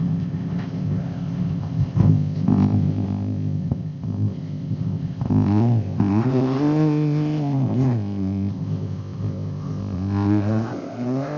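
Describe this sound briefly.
1972 Toyota Corolla engine revving up and down over and over as the car slides sideways in drifts, broken by two brief gaps.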